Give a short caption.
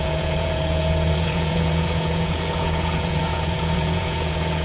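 Flight Design CTSW light-sport aircraft's Rotax 912 four-cylinder engine and propeller running steadily at taxi power.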